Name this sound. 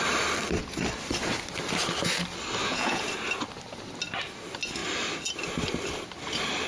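soil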